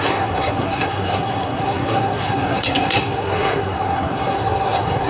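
Kitchen knife cutting through an omelette and scraping on a stainless steel plate, with two sharp clicks of the blade on the metal about two and a half seconds in.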